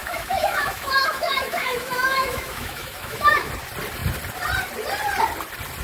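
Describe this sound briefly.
Children shouting and calling to each other while playing in a swimming pool, with water splashing over the steady pour of a fountain spout into the pool.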